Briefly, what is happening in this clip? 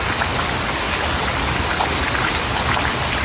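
Steady rain falling on garden foliage: an even hiss of rainfall dotted with the patter of individual drops, and now and then a single louder drip.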